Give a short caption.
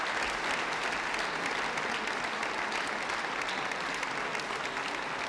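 A large seated audience applauding steadily in a sports hall after a recited poem.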